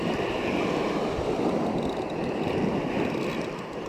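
Surf washing up on a sandy beach, mixed with wind buffeting the microphone, as a steady rushing noise.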